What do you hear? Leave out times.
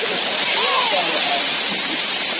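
Steady hiss of falling rain.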